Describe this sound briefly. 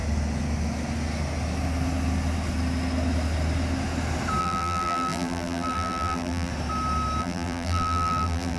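JCB tracked excavator's diesel engine running steadily under work.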